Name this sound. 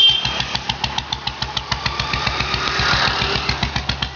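motorcycle engine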